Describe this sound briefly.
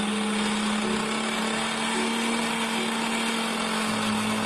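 Electric mixer grinder running, grinding mint leaves and raw mango into chutney paste.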